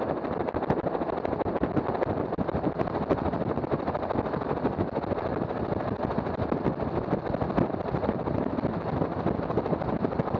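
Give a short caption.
A small multirotor drone's motors and propellers running with a steady, dense hum, picked up by the drone's own onboard camera.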